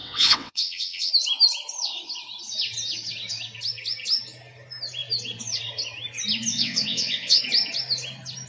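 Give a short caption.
European robin singing.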